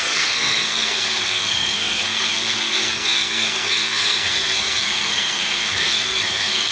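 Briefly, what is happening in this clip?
A band saw cuts through a block of wood.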